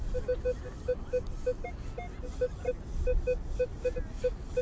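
Minelab Equinox metal detector giving short, mid-pitched beeps as its coil sweeps the ground, a few half a second in irregular runs, over a low rumble.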